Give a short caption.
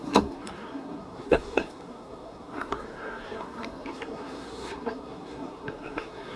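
Barbecue pork ribs being eaten: scattered clinks and knocks of dishes and cutlery mixed with chewing.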